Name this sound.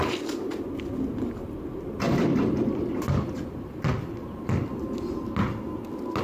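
basketball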